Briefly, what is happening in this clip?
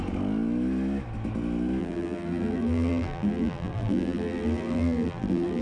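Dirt bike engine under way on a rough trail.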